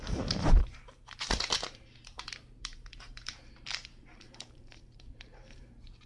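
A thump about a second in, then a small plastic seasoning packet from an instant-noodle pack crinkling and tearing as it is worked open, with scattered short crackles that thin out toward the end.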